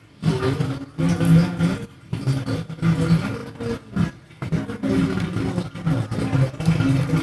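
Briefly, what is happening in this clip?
A small child splashing and scooping soapy wash water in a plastic bucket with a measuring jug, in irregular stop-start splashes and trickles.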